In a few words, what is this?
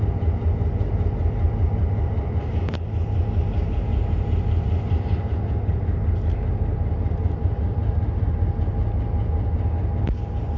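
diesel locomotive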